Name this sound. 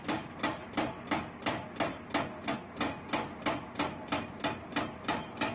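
hydraulic breaker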